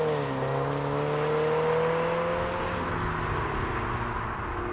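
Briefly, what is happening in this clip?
Toyota GT86's flat-four boxer engine through a Milltek sport exhaust, accelerating away.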